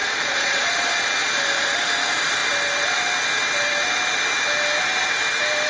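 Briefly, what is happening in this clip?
Heat gun blowing steadily with a high whine that drops and rises in pitch a couple of times.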